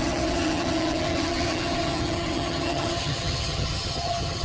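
ALCO diesel locomotive's horn sounding one steady two-note blast that cuts off about three seconds in, over the continuous rumble of the passenger coaches running along the track.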